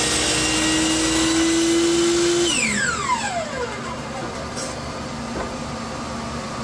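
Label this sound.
miter saw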